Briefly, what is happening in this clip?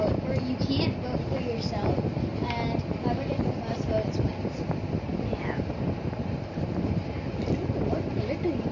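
Indistinct girls' voices murmuring over a steady low rumble of room and microphone noise.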